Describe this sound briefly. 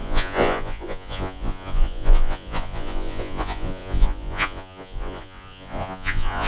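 Close-miked chewing of a mouthful of rice and fried fish curry eaten by hand, with wet mouth clicks throughout and a few sharper, louder bites scattered through.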